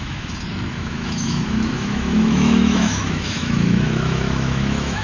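Low rumble of a motor vehicle's engine running close by, swelling about two seconds in and easing off near the end, with a few light metallic clinks of tools and loose bolts.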